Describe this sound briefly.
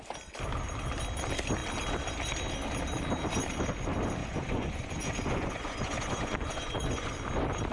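Gravel bike riding fast over a dirt trail: tyre noise and the bike rattling over the bumps, with wind rushing over the camera microphone.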